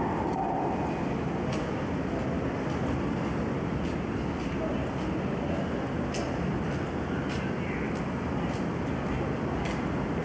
Ambient sounds from the Xingfuyicun 8th alleyway (upside the Worker Stadium north Rd) - Ambient sounds from the Xingfuyicun 8th alleyway
This site is mapped and based on the satellite image. You will hear the sounds of the residential area consist of engines ignition, urban construction and some misty ambient voices by the pedestrian.